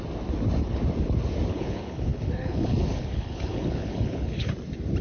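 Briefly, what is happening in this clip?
Wind rushing over the microphone while moving fast downhill, mixed with the hiss and scrape of riding over packed groomed snow.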